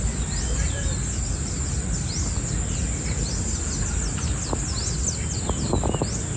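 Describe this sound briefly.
Outdoor ambience of many small birds chirping and calling over a steady low background rumble.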